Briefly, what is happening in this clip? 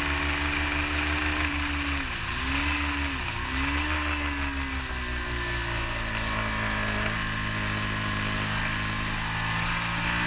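Ducati Hypermotard 821 SP's L-twin engine breathing through a Termignoni full-race exhaust, heard onboard under way. Its pitch rises and falls with the throttle.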